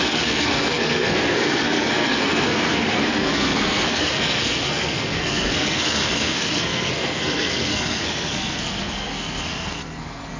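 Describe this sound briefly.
A freight train's wagons rolling past close by, with wheels rumbling and squealing.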